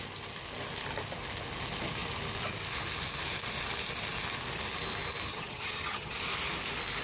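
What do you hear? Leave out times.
Or suan (starch-and-egg omelette with oysters, mussels and shrimp) frying in oil in a nonstick pan, sizzling, with the spatula scraping and tapping the pan in scattered clicks.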